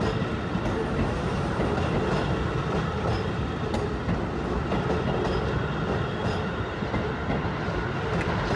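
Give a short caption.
Keio Line electric commuter train running over the turnout and rail joints, with a steady clickety-clack from its wheels.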